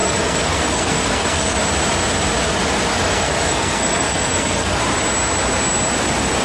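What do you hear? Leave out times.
Audi R8's 5.2-litre V10 running through a stainless-steel Supersprint exhaust on a chassis dynamometer.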